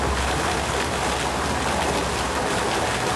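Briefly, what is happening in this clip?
Pond fountain's vertical water jet falling back onto the pond surface, a steady, unbroken splashing.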